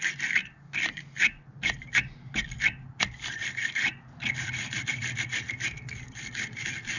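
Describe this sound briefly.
A wire-bristle battery terminal cleaning brush is twisted back and forth inside a battery cable clamp: a rapid, rasping scrape that comes in several bouts with short pauses. It is scrubbing the clamp's dull copper back to bright, clean metal.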